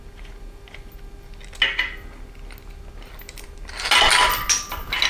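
Steel bushing-puller parts (threaded rod, nuts and spacer cup) clinking and scraping against each other as the rod and the pulled jackshaft bushing are drawn out of the V12 block: a single sharp clink about two seconds in, then a louder burst of clinking and rattling about four seconds in.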